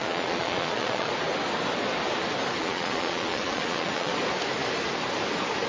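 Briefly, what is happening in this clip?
A steady, even rushing noise like running water, unchanged throughout.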